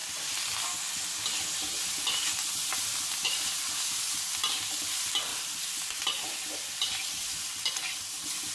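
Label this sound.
stir-frying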